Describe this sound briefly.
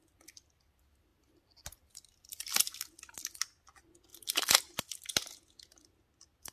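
Clear protective plastic film being peeled off a stainless steel watch bracelet and clasp: irregular crinkling and crackling in short bursts, with small clicks from the metal links being handled.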